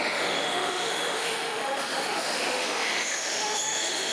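Table tennis balls being struck and bouncing at several tables across a large sports hall, a steady clatter that carries through.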